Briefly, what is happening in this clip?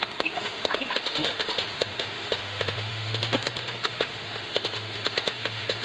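Ginger and onion sautéing in hot oil in a steel wok, crackling and sizzling as a spatula stirs them.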